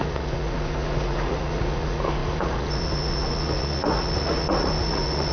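Chalk on a blackboard while writing: a few faint sharp taps and ticks over steady room hum with a thin high whine.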